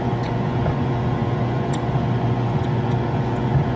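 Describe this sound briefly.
BlendJet portable blender running steadily as it blends chicken salad in its jar, with a few sharp clicks and knocks along the way.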